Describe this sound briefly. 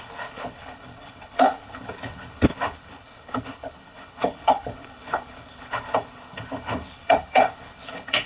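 Scattered sharp clicks and knocks, with rustling and handling noises between, from hand work on the parts inside a stripped car door's window regulator area.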